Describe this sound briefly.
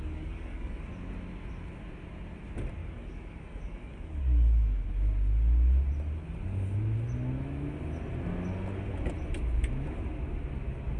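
Highway traffic: car engines and tyres running continuously, with slow sweeping changes in pitch.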